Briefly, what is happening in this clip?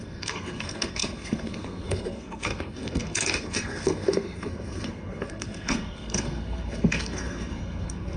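Irregular small metal clicks and taps as nuts are unscrewed by hand and with a small spanner from a motorcycle's rear metal plate.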